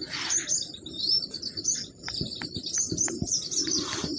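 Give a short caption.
Many small birds chirping continuously in a dense chorus.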